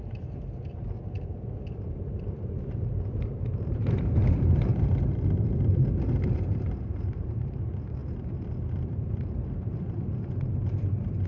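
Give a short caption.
Car driving along a rough asphalt road, heard from inside the cabin: a steady low rumble of road and engine noise.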